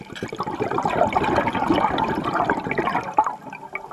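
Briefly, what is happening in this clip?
Scuba diver's exhaled air bubbling out of the regulator, heard underwater.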